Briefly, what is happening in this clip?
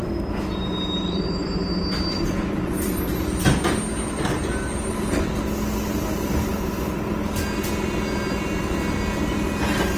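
Heuliez GX 327 city bus standing with its engine idling in a steady low hum.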